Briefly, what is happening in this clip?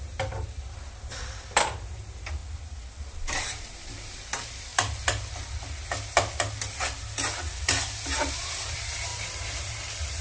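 Tomato-masala gravy sizzling as it fries in a kadai while a metal spatula stirs it, with irregular clicks and scrapes of the spatula against the pan over a low steady rumble.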